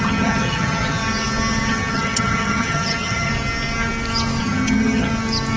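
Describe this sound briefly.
A faint steady hum of several held tones.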